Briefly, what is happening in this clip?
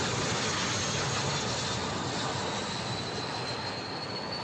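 Vought F-8 Crusader's J57 turbojet at full power during carrier catapult launches.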